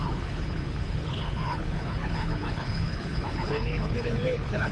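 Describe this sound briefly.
Steady low rumble of motorbike and car traffic on a busy street.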